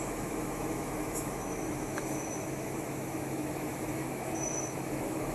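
Steady mechanical hum of a robot-tended CNC lathe cell running, with a faint tick about two seconds in.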